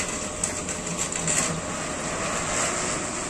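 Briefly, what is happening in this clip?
Motorized sliding roof running open.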